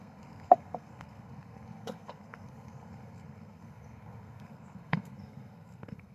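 A few sharp clinks of a metal spatula knocking against a steel karai, the loudest about a second in and another about five seconds in, over a low steady hiss.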